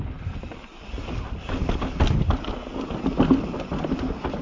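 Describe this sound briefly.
Mountain bike riding down a dirt and rock trail, heard on the rider's GoPro: wind rushing over the microphone, tyres on loose dirt and stones, and frequent knocks and rattles from the bike over bumps, with a steady hum underneath.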